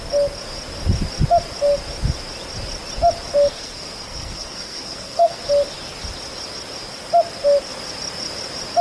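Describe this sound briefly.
Common cuckoo singing its two-note "cu-coo".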